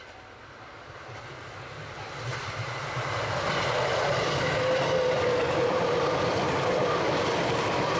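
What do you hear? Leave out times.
A JR 211 series electric multiple-unit train passing close by on the rails.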